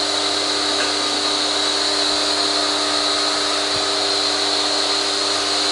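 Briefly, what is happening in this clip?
Bosch Easy Aquatak 120 electric pressure washer running steadily while it sucks water up its suction hose from a bucket: it is still priming, so it runs louder and barely sprays until it has filled and switches itself off.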